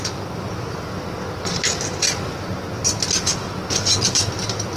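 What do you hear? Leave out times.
Metal kitchen tongs clicking and tapping as fried cassava fritters are set down on a plastic plate.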